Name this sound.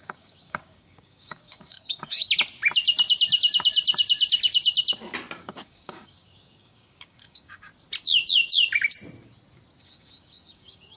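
songbird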